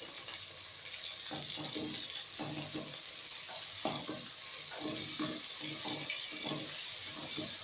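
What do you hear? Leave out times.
Onions, green pepper and grated carrots sizzling in oil in an aluminium pot, with a spatula stirring and scraping through them in many short, irregular strokes.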